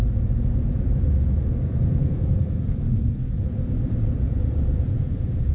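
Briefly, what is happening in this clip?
Scania S520's V8 diesel heard from inside the cab while driving, a steady low rumble.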